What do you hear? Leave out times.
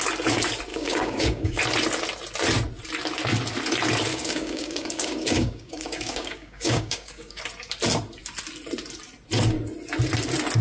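Hands squeezing, kneading and stretching a large crunchy slime mixed with beads and clay bits: wet squishing broken by many sharp pops and crackles.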